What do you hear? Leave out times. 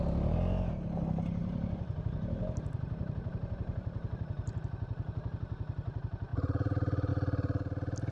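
Royal Enfield Himalayan 450's single-cylinder engine working in deep sand.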